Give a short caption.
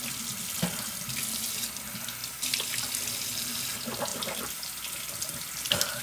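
Bathroom sink tap running steadily.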